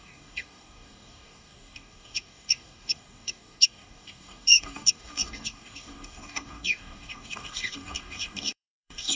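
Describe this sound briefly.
Ospreys calling.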